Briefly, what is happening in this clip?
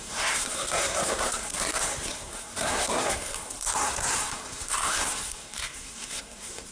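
A thin knife scraping through a zander's rib bones and along its backbone as the fillet is cut free, in a run of irregular rasping strokes. A faint steady hum runs underneath.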